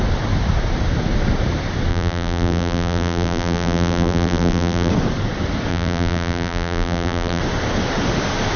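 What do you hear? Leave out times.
Rushing of a fast, silty glacier-fed river below a suspension bridge, mixed with wind buffeting the microphone.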